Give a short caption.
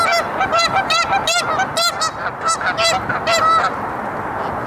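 Canada geese honking.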